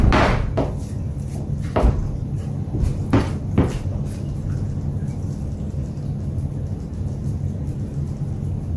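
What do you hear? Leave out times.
Hands pressing raw pork sausage flat on a silicone mat in a metal sheet pan.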